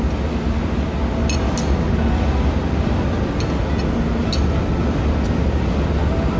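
Steady low machinery rumble throughout, with half a dozen light metallic clinks as a ring spanner works the nuts on a diesel cylinder head.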